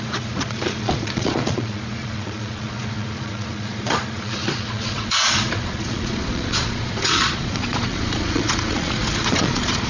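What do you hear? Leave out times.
IV cannula packets being handled in their cardboard box: a scatter of brief rustles and clicks of paper-and-plastic packaging.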